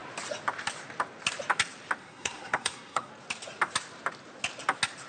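Table tennis rally: the ball clicking sharply off the rackets and the table in quick alternation, about four clicks a second, over a faint murmur in the hall.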